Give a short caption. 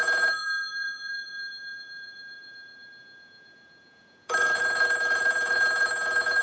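Western Electric 500 rotary desk telephone's bells ringing on a standard ring cycle.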